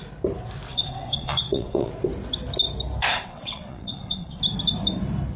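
Whiteboard marker writing on a whiteboard: short high squeaks with scattered brief taps and scratchy strokes as the letters are drawn.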